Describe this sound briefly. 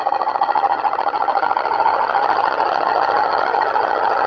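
O gauge model Class 20 diesel locomotives running on DCC sound: the onboard speakers play a steady diesel engine sound, mixed with the running noise of the model on its track.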